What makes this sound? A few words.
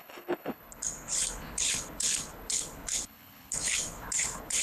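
vegetable peeler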